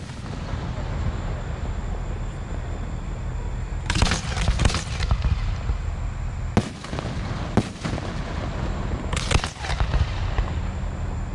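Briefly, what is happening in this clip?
Aerial firework shells bursting.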